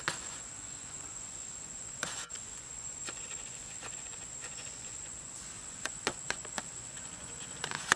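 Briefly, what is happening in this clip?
Steady high-pitched drone of forest insects, with short clicks and taps in small clusters.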